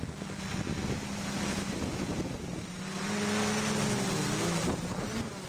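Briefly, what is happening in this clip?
Gaui 330X quadcopter's four brushless motors and propellers running in flight, a steady hum whose pitch shifts up and down as the throttle changes.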